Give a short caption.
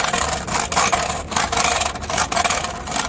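Tapered roller bearing being turned and scrubbed by hand in a pan of oily wash: a dense, irregular rattle and scrape of the rollers in their cage, with some splashing.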